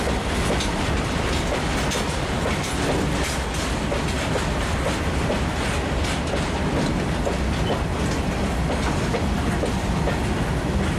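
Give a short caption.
Open box wagons of a long freight train rolling past close by, their steel wheels running on the rails with a steady rumble and a continual clatter of clicks over the rail joints.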